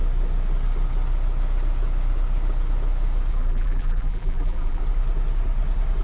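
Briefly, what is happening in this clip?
Concrete mixer truck's diesel engine running steadily with the drum turning, heard from inside the cab, as it discharges the last of its load.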